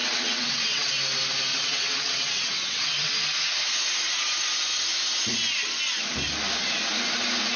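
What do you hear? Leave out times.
Handheld angle grinder with an abrasive disc grinding and shaping a curved wooden stair-rail volute. It runs continuously with a high motor whine and a gritty rasp, the pitch sliding down and back up as the disc bites into the wood.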